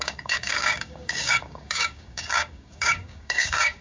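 A metal spoon scraping boiled chickpeas out of a clay bowl onto a steel plate, in about eight short scrapes with soft patters of chickpeas landing.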